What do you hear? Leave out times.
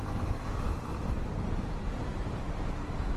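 Motorcycle riding at speed, its Yamaha Lander 250 single-cylinder engine running steadily under heavy wind rush on the rider's microphone.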